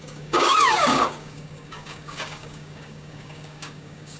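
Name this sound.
drill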